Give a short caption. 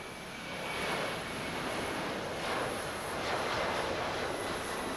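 Twin-engine jet airliner at takeoff thrust, an ANA Boeing 767-300ER on its takeoff run: steady jet noise with a faint whine slowly falling in pitch.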